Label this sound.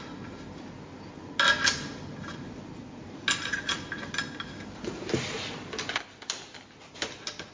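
metal parts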